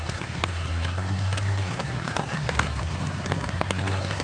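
Rain falling, with individual drops striking close by as irregular sharp taps over a steady hiss, and a low steady hum underneath.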